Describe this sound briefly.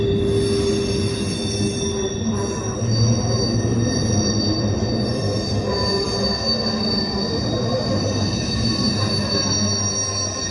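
Container freight train rolling past, its wheels squealing on the rails in long, steady high tones over the continuous rumble of the wagons.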